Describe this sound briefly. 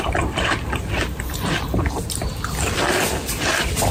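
A person eating, heard faintly: soft biting and chewing with small crunches.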